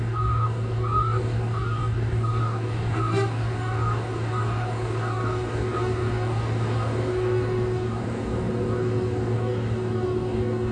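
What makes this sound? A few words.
railcar mover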